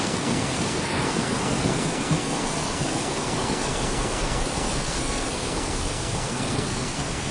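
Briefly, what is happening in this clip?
Thunderstorm: steady rain throughout.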